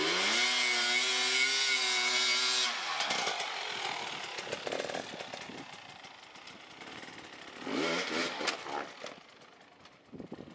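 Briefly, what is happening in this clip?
GasGas dirt bike engine revving in repeated short bursts of throttle.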